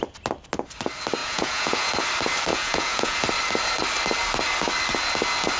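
Rapid high-heel footsteps clicking on a hard floor, about five steps a second, over a steady background hiss.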